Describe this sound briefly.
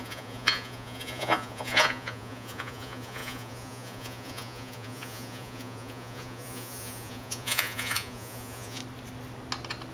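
Scattered metal clinks and knocks from the cast-aluminium case of an MTD 618-04034 riding-mower transaxle as the case half is seated and handled.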